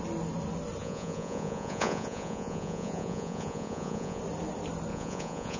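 Steady background hiss and hum, with one sharp knock about one and a half seconds in and a few faint clicks later on.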